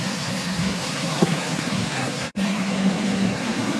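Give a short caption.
Portable generator engine running steadily with a constant low hum, powering the food trailer.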